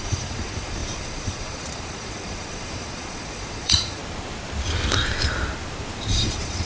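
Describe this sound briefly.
Small titanium framelock flipper knife on a bearing pivot being handled, with a few sharp, thin metallic clicks as the blade snaps open and locks.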